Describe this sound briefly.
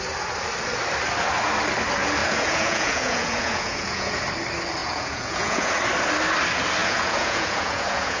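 GI Joe toy electric train running around its track: a steady whirring motor with wheel rattle, getting louder a few times as it passes close by.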